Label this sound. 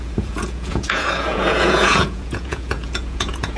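food preparation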